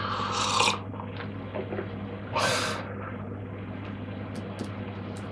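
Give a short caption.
Cigarette being stubbed out and scraped against a ceramic ashtray.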